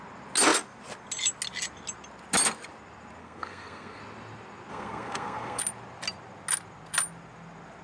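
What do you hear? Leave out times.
Metal hand tools clinking and clattering as they are picked through in a metal toolbox: a scattering of sharp clinks, some in quick little clusters, with quiet gaps between.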